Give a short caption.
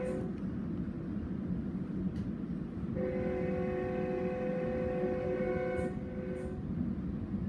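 Train air horn sounding a chord in the grade-crossing pattern: long, long, short, long. Under it runs the steady rumble of a train in motion.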